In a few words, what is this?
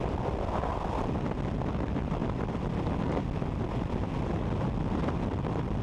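wind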